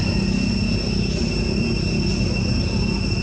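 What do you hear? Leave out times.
Insects singing in a steady, high-pitched outdoor chorus, over a low rumble.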